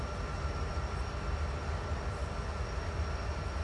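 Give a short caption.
Norfolk Southern diesel locomotive standing and idling with a steady low rumble.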